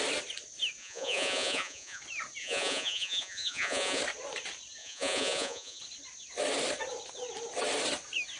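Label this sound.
chick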